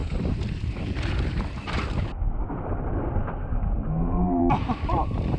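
Mountain bike descending a dirt trail: steady wind and trail rumble with frequent knocks and rattles from the bike. A rider's drawn-out call comes about four seconds in, followed by a shorter one.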